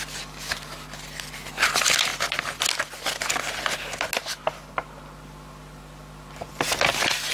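Paper pages of an instruction booklet being handled and turned by hand: bursts of rustling and page flaps, with a quiet pause of a second or two before more rustling near the end.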